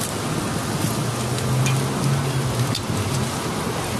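Stuffed jalapeño poppers sizzling on a hot kamado grill grate over charcoal, a steady hiss. A single sharp click of metal tongs against the grate comes about two and a half seconds in.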